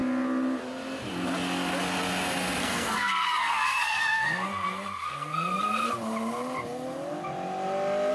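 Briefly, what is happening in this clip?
Rally car engines revving hard and climbing through the gears as the cars are driven fast on a tarmac road, with tyre squeal.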